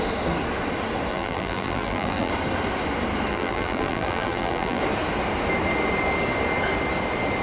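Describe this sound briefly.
A train running through the station on steel rails, a steady running noise.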